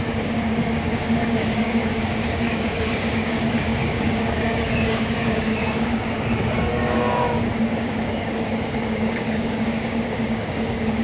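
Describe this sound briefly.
Empty iron-ore train passing, led by GE ES44ACi and AC44i diesel-electric locomotives.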